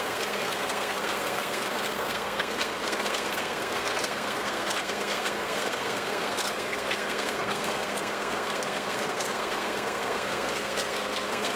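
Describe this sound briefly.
Skid steer engine running steadily while the hydraulically driven Danuser MegaMixer steel auger churns concrete mix in the bucket.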